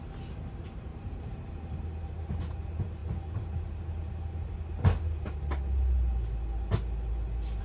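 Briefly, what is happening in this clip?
Steady low rumble and a steady hum of a powered airliner cockpit's running systems, with scattered short clicks.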